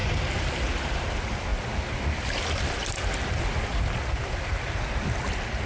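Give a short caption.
Small waves lapping on a sandy bay shore, with wind rumbling on the microphone.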